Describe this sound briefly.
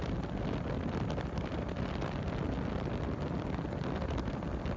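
Wind buffeting the phone's microphone in an open-cockpit gyrocopter in flight, over a steady drone from the aircraft's engine and rotor.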